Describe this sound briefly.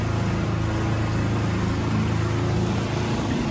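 Dinghy's outboard motor running steadily at cruising speed.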